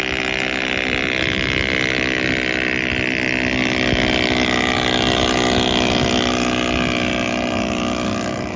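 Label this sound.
outboard motor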